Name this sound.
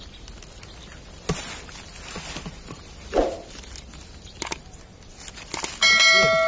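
bell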